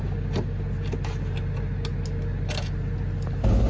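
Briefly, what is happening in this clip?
A steady low mechanical hum with a few faint clicks.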